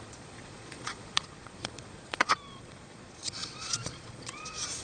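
Newborn kittens nursing and squirming: scattered sharp clicks and rustles. From about two and a half seconds in come a few short, faint squeaks that bend up and down.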